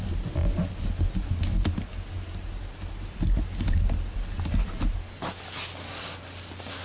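A tabby cat rubbing its face and fur against the camera, giving irregular close bumps and clicks on the microphone. A few short brushing rustles follow later.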